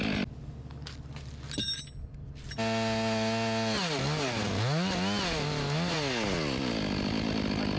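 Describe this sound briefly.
Stihl MS500i two-stroke chainsaw revved up and down several times, running steadily at high speed in between.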